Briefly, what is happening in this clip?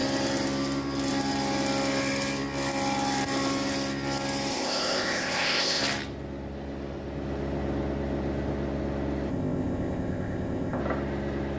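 A woodworking machine's motor running steadily while boards are fed past its spinning cutter. The cutting noise swells in long stretches as the wood passes the cutter and falls back to the motor's hum between passes, with a few sharp ticks along the way.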